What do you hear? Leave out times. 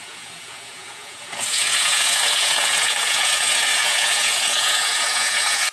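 Sliced onions sizzling steadily in hot oil in a wok.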